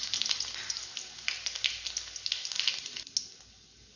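Panch phoron, dried red chillies and bay leaves sizzling in hot mustard oil, with many sharp pops from the seeds. The sizzling drops away sharply about three seconds in.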